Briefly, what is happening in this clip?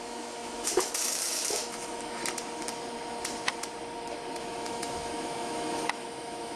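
TIG welder running while filler is added to build up a weld: a steady electrical hum with the arc's hiss and crackle, and a few sharp clicks.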